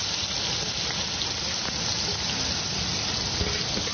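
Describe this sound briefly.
Sliced onions going into hot oil with whole spices in a large metal pot, frying with a steady, fairly loud sizzling hiss that starts as they hit the oil.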